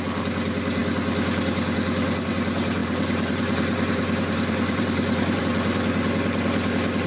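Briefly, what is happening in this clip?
Juka Experimental (Su-26) aerobatic plane's radial engine idling steadily on the ground, propeller turning.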